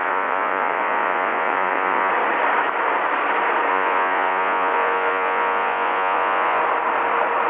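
Steady running noise of parked semi-truck machinery: an even, unbroken rush with a faint steady hum underneath.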